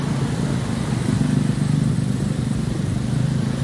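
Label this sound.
bus horn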